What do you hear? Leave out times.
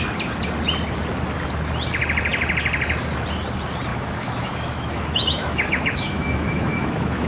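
Several songbirds singing and calling.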